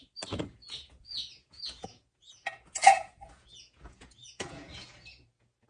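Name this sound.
bird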